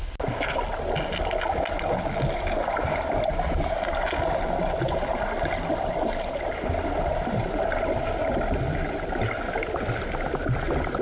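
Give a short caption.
Muffled sloshing and gurgling of lake water heard underwater through a waterproof camera's housing, with scattered clicks.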